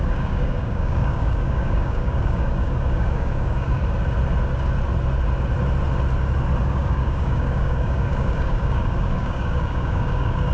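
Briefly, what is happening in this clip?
Semi-truck's diesel engine running steadily with road noise while driving, heard from inside the cab.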